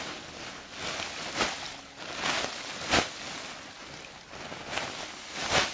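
A large plastic sack rustling as it is shaken out, with dry debris pouring from it onto the ground. The noise comes in several separate bursts; the loudest is about halfway through and another is near the end.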